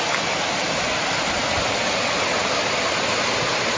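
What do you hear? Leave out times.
Creek water rushing and splashing over rock slabs and boulders in small cascades.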